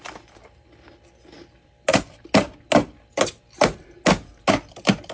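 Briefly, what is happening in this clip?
Close-miked crunching and chewing of powdery freezer frost.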